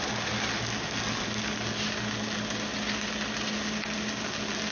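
Buttered bread slice sizzling steadily in a warm stainless-steel skillet, with a single sharp click about four seconds in.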